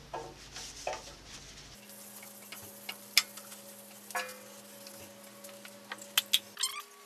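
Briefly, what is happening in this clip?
Scattered light clicks and knocks as a bandsaw's metal rip fence, on a bar freshly lubricated with Boeshield T-9, is handled along with a rag and a can, over a faint steady hum.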